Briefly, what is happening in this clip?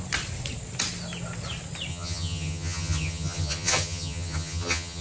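Scattered sharp snaps and cracks of twigs, branches and dry bamboo poles as someone climbs on a pile of cut bamboo and pulls at tree branches.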